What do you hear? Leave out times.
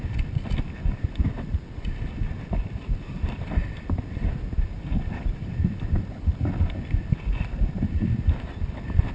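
Footsteps crunching and scuffing on a dry, rocky dirt trail, a continuous run of low, irregular thuds, heard close up from a body-worn camera.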